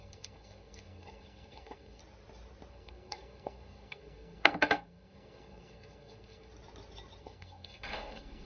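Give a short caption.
Thick cake batter being poured and scraped from a stainless steel mixing bowl into a baking tray, with faint small ticks.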